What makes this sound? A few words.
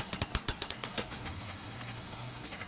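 bat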